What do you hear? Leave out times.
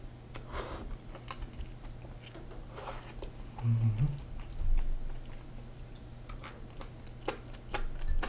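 Close-up chewing and wet mouth sounds of a person eating thick perilla-seed kalguksu noodles.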